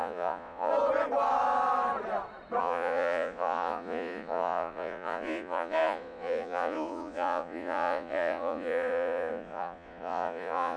El Pla del Remei, València, Valencia, España - 1 de Mayo
1 de Mayo
Valencia, Spain, 1 May 2015, 14:16